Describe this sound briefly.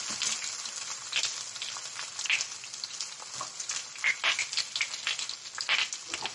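Marinated raw banana slices frying in hot oil in a nonstick pan, sizzling steadily with frequent crackling pops.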